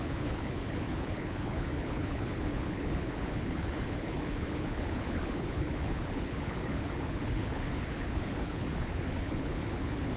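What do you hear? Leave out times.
Onboard audio of an FPV model plane in flight: loud, steady wind rush over the microphone, with the propeller's hum wavering slightly underneath.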